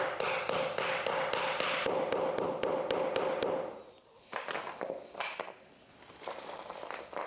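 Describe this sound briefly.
A mallet tapping a wooden plant-stand upright into its connector.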